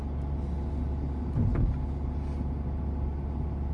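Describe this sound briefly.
Steady road and engine drone heard from inside a moving car.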